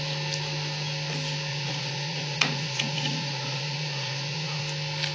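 Steady low electrical hum with a faint hiss behind it, and a couple of light clicks about two and a half seconds in.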